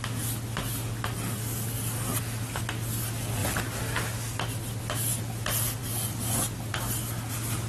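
White chalk tapping and scraping faintly on a chalkboard as a diagram is drawn: a string of short, sharp strokes, over a steady low hum.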